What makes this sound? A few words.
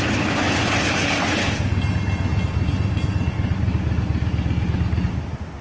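passenger train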